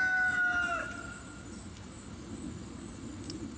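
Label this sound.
rooster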